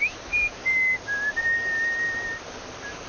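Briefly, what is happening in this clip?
A person whistling a short tune: a run of clear notes that step up and down with a couple of quick slides, ending in one long held note. Beneath it runs the steady rush of creek water.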